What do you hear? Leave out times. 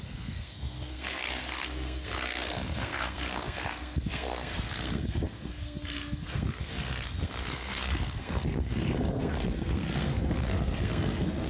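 Thunder Tiger Raptor E700 electric radio-controlled helicopter flying 3D aerobatics: its main rotor blades chop and swish and its electric drive whines.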